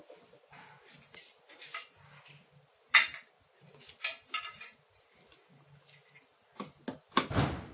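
Metal lock hardware handled on a workbench: a sharp click about three seconds in, a few lighter knocks after it, then a louder clatter near the end as parts are moved about.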